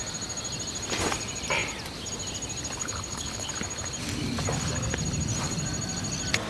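Insects trilling steadily at the water's edge: one high continuous note and a faster pulsing note that breaks off a few times. A couple of brief splashes come about a second and a half and one and a half seconds in, fish breaking the surface.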